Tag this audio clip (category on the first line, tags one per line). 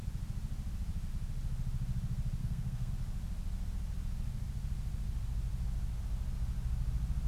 Soundscapes > Nature
data-to-sound
Dendrophone
artistic-intervention
sound-installation
field-recording
alice-holt-forest
weather-data
natural-soundscape
soundscape
modified-soundscape
raspberry-pi
phenological-recording
nature